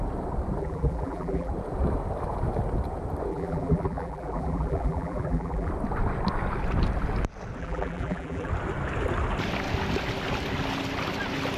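Wind buffeting the action camera's microphone over the wash of shallow surf and water splashing around the float as it is pushed through the sea. About seven and a half seconds in the rumble drops away suddenly, and a brighter hiss of moving water takes over.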